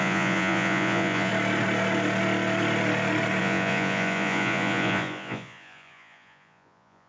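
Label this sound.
reciprocating saw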